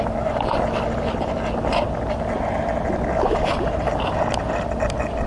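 Steady hiss of heavy rain, with a sharp click about half a second in as the spinning reel's bail snaps shut after a cast, then a few lighter handling clicks as the line is reeled in.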